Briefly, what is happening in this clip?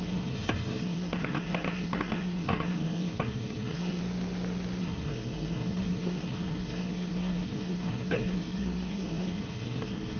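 Amplified recording of a single cat visual-cortex neuron played through a loudspeaker: a steady electrical hum and hiss broken by sharp pops, each pop one spike of the neuron.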